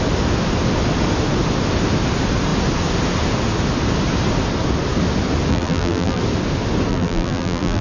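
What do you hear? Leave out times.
A flooded, swollen river rushing over rocks.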